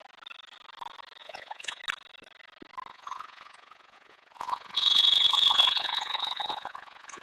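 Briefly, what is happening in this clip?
Gym ambience in a multi-court volleyball hall.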